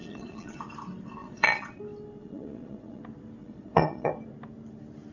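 Liquid poured from a glass wine bottle into a small drinking glass, with sharp glass knocks on a stone countertop: one about a third of the way in and two close together about 3.5 seconds in as the bottle is set down.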